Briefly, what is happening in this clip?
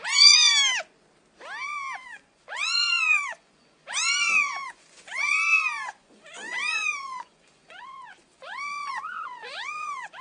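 Kitten meowing over and over.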